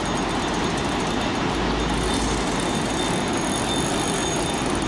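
Steady rushing wind noise buffeting the microphone, with gusts coming and going in the low end.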